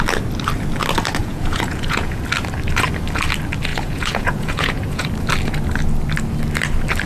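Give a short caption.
A Doberman chewing raw meat, with many irregular sharp crunches and clicks of its teeth.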